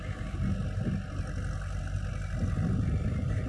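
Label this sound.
backhoe loader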